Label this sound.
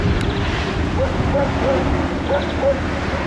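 wind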